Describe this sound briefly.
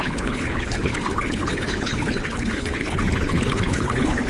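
Running water, a continuous rushing and trickling ambience used as a background sound track.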